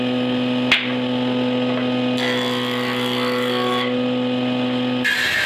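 Electric motor of a combination woodworking machine with a table saw, running without cutting: a steady hum. There is a single sharp knock about a second in.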